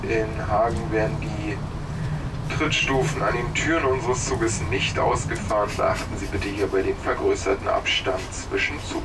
hagen, die unterste Trittstufe - trittstufe 3
28.12.2008 19:23 ICE Berlin -> Köln
Hauptbahnhof, Deutschland, 28 December 2008, 19:23